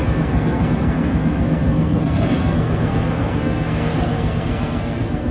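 Electric sewing machine running steadily as it stitches fabric, amplified through the performance sound system: a rapid, even mechanical rattle with a steady low hum beneath.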